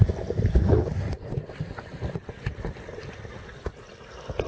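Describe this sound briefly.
Water running in an aquarium tank.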